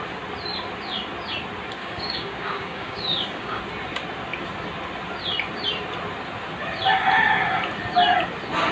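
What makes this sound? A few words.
rooster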